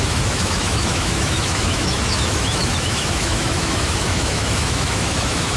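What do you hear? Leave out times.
Rain falling steadily, an even hiss throughout.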